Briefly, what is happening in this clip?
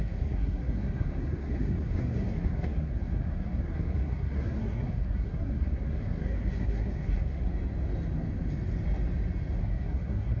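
Freight train of open-top phosphate hopper cars rolling past, the steady rumble of steel wheels on the rails.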